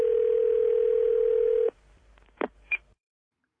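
Telephone line tone held steady for about two seconds, then a click and a short high beep as the call connects to the automated answering service.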